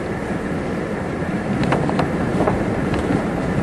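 Truck driving slowly along a rough dirt forest track, heard from inside the cab: a steady rumble of engine and tyres, with a few light knocks and rattles about halfway through.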